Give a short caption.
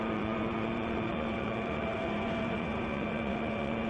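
Radio-controlled model airplane's motor and propeller running steadily at constant power in flight, heard close up from a camera mounted under the wing.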